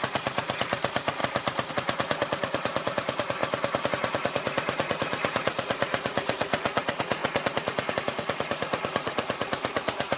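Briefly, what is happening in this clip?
Lanz Bulldog tractor's single-cylinder hot-bulb two-stroke engine running under load while pulling a plough, a loud, rapid, even popping beat from its exhaust.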